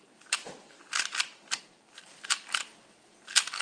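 A YJ GuanPo 2x2 speedcube being turned by hand, its plastic pieces giving about eight sharp clicks, several in quick pairs. The layers are being pushed through misaligned turns, the cube corner cutting.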